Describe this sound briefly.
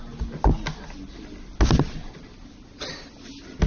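Knife stabbing into a pumpkin's rind.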